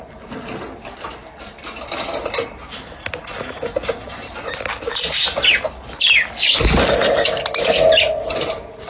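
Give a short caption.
Budgerigars chirping in several bursts of quick high chirps, with low thumps and fluttering at times.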